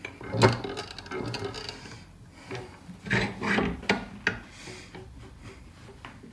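Metal clunks and scraping as a bolt with a nut and lock washer is set into the jaws of a steel bench vise and clamped. A sharp knock about half a second in is the loudest, and a cluster of knocks comes around four seconds.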